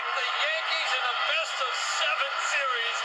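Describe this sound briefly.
Ballpark crowd cheering and shouting without letup, many voices at once with scattered whoops, carried on a radio broadcast.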